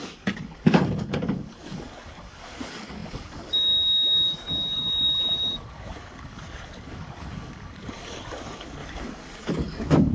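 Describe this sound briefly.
Wind buffeting the microphone.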